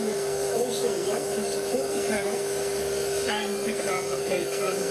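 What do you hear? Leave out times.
A man talking over a steady hum that shifts in pitch a few times.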